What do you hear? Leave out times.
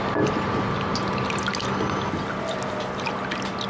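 Raw shrimp being washed by hand in water in a stainless steel bowl: faint swishing and dripping of water.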